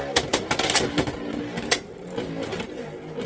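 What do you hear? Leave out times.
A Beyblade X top (Phoenix Feather) spinning and travelling around a clear plastic stadium: a steady whirring rattle from its tip on the floor, with scattered sharp clicks and knocks.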